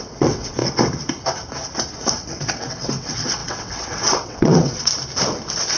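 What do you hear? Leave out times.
Clear plastic bag crinkling and rustling as a lathe quick-change tool holder is unwrapped.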